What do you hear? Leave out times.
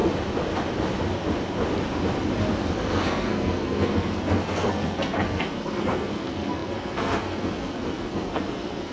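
Inside a TTC Scarborough RT car (Bombardier ICTS Mark I, driven by linear induction motors) running on its track: steady rolling rumble with a low hum.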